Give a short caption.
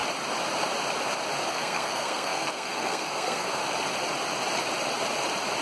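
Small creek cascading over rocks in a short step, the water rushing and splashing steadily.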